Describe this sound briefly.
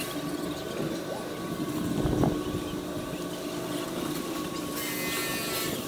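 Twin Honda 350 hp outboard motors running at low revs as the 51-foot catamaran speedboat manoeuvres, a steady mechanical hum with several held tones.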